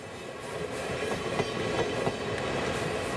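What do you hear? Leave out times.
C61 steam locomotive and its train of vintage passenger coaches rolling past at low speed, wheels clacking over the rail joints with some wheel squeal. A quiet arrival, without loud exhaust chuffing, as the train comes into the station.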